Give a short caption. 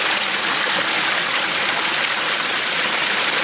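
Water pouring from stone mask spouts and thin cascades into a stone channel: a steady, even splashing rush.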